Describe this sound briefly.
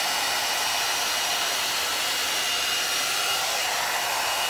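One-step hot-air dryer brush, a knock-off of the Revlon One-Step, running on its high setting while it is brushed through thick hair: a steady rush of air with a thin, steady whine.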